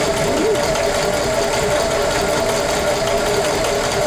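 A 1970s Kenmore 158.1941 all-metal sewing machine running steadily as it sews a rickrack stretch stitch, a steady motor hum. Its built-in cams feed the fabric forward and back.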